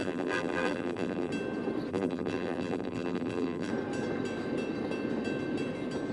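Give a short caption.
NGG16 Garratt steam locomotive's whistle sounding one short chord.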